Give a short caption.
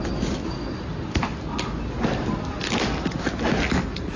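Cardboard shipping box being handled and its plastic packing tape cut open with scissors: scattered crackles and rustling broken by sharp irregular clicks and snaps.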